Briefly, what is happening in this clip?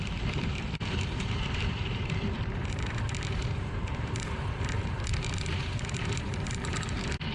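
Bicycle tyres rolling over a crushed-limestone trail surface: a steady rumble with a fine gravelly crackle.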